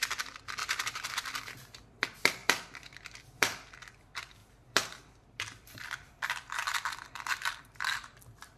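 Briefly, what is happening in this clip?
Candy wrappers and small packets being handled and torn open: irregular bursts of crinkling and tearing with sharp clicks, separated by quiet gaps.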